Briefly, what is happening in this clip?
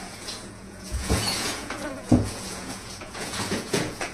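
Rustling and clattering of belongings being packed into a steel trunk, with scattered knocks as things are set down.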